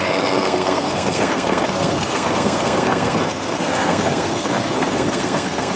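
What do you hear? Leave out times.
Heavy-lift helicopter flying close by.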